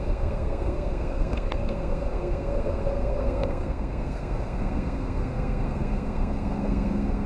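Steady low rumble and hum of a distant engine, its droning pitch dropping about halfway through, with two light clicks, the second as the plastic spice container is set down on the wooden log about three and a half seconds in.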